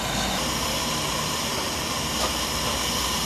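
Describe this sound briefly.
Hand-held gas torch flame hissing steadily while it heats a copper pipe joint being sweat-soldered.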